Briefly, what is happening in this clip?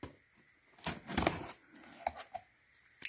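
A cardboard shipping box being opened by hand: a box cutter slitting the packing tape, tape tearing and the box and flaps knocked about in irregular bursts.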